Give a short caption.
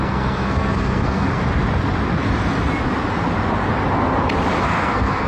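Steady road traffic noise, a continuous rush of passing vehicles.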